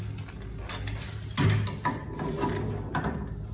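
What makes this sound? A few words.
wrench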